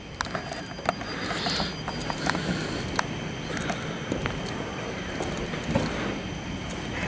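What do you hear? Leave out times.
Footsteps and handling noise from a handheld camcorder being carried along a corridor: irregular light clicks and knocks over a steady hiss with a faint high whine.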